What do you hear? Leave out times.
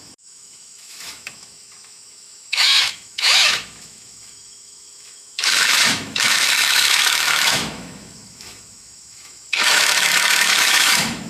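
Crickets chirring steadily.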